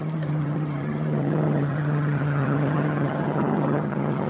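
EMD GP40-2 diesel locomotive approaching, its turbocharged V16 engine giving a steady low hum. Wind buffets the microphone, loudest about three seconds in.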